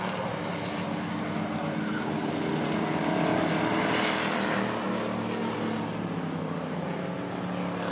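A pack of short-track stock cars racing around the oval, several engines running together. The sound swells to its loudest about three to four seconds in as the cars pass.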